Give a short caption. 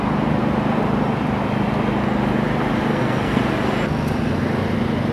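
An engine running steadily at idle, an even low hum over a steady background hiss that does not change.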